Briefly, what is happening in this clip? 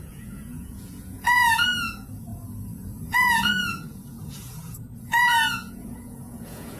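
Mouse-deer (kancil) lure call played on a loop: a short two-note chirping call.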